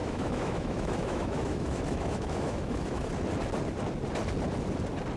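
Wind buffeting the microphone held out of a moving train's window, over the steady running noise of the train.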